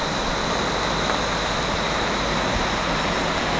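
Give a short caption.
Wind buffeting the camera microphone over a steady rushing noise, with a thin, steady high whine throughout.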